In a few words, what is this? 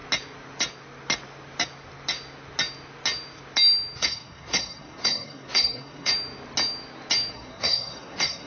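hammer on anvil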